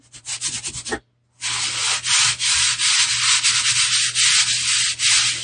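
Scratchy rubbing of chalk pastel on drawing paper, in repeated strokes as the colour is worked and smoothed into the paper. It starts a little under one and a half seconds in and stops just before the end.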